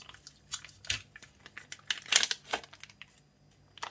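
Thin seal being peeled off a plastic tub of mascarpone: crinkling and tearing in short bursts, loudest a little past the middle.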